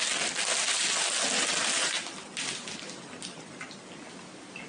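Plastic snack-cake wrapper crinkling as a Twinkie is unwrapped, stopping about two seconds in, followed by a few faint isolated clicks.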